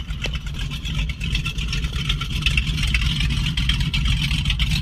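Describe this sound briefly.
Camera drone's propellers whirring steadily, a high buzz over a low rumble, growing somewhat louder as it goes.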